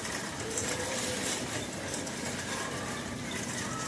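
Shopping cart rolling across a hard store floor, its wheels and wire basket making a steady rattling noise.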